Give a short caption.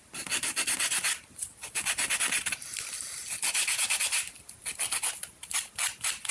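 Scissors snipping a strip of fur hide in scattered short cuts.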